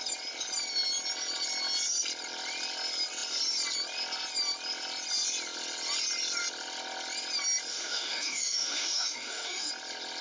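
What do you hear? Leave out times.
Handheld electric wood planer running with a high whine, its pitch dipping and rising again and again as it is pushed over the wooden door in repeated passes.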